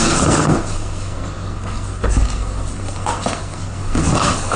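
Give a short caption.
Scattered rustling, crinkling and light clicks of things being handled by hand.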